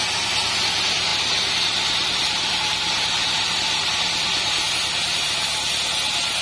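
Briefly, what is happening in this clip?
Assembled bandsaw mill running steadily, its drive motor droning without a break while a salam wood plank is fed through the band blade.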